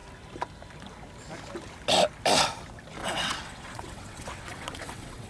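A freediver floating on his back clears his throat in his final preparation before the dive: two quick, loud rasps about half a second apart, a little over two seconds in, then a softer one about a second later.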